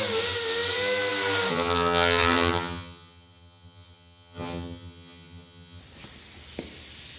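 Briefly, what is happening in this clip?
Air-powered orbital sander running with a steady hum and a high air hiss.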